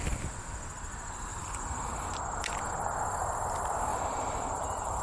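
13 Fishing Inception baitcasting reel winding in line as a topwater frog lure is worked back across the lily pads: a steady whirring hiss, with one sharp click about two and a half seconds in. A thin, steady high whine runs over it.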